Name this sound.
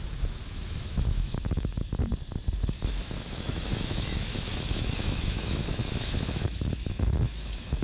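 dirt bike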